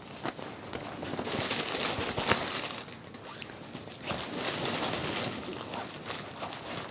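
Nylon pop-up cat tunnel rustling and crinkling as a cat swats inside it at a fabric kicker toy, in two louder bouts with a few light taps.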